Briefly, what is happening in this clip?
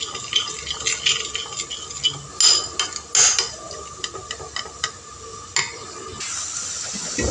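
Metal spoon stirring thick sauce in a glass bowl, clinking sharply against the glass in quick runs with softer scrapes in between.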